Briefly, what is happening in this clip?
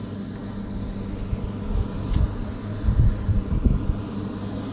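Motorboat engine running steadily, growing gradually louder as the boat approaches at speed, with wind buffeting the microphone.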